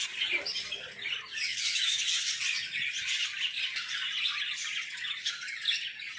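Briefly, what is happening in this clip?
A large flock of budgerigars chattering and chirping together in a dense, continuous warble.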